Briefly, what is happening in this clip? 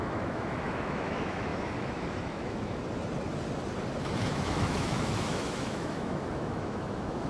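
Ocean surf washing up on a sand beach, with wind buffeting the microphone. The waves swell louder and ease off several times.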